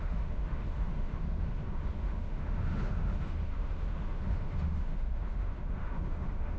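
Intercity bus driving along, its diesel engine and road noise rumbling steadily, heard from inside the driver's cab.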